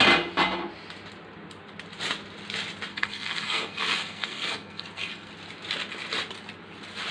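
Aluminium foil crinkling and crackling as hands peel it back off the rim of a biryani pot, in short irregular crackles.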